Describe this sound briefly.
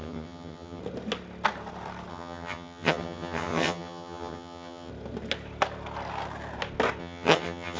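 Skateboard wheels rolling on concrete, with repeated sharp clacks and knocks of the board popping, landing and hitting the ground.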